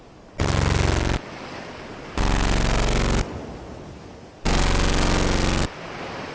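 Harsh glitch noise: three loud buzzing, rattling blasts of about a second each that cut in and out abruptly, with a low hiss between them and a fourth blast starting right at the end.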